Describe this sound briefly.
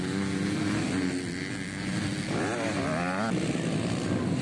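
Motocross dirt bikes riding a dirt track, their engines revving up and dropping back again and again as riders throttle over the jump and shift, with more than one bike heard at once.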